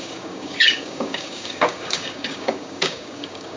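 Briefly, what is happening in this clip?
A spatula stirring and scraping a coarse ground lentil mix in a plastic food processor bowl.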